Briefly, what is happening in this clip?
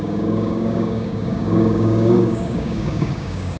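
Lamborghini Huracán V10 engine pulling away.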